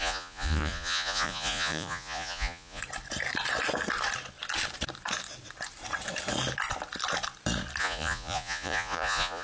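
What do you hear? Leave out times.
Dogs eating close to the microphone: rapid, irregular wet smacking, licking and crunching clicks.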